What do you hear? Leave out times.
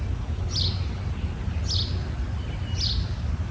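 Chipmunk giving its chip call.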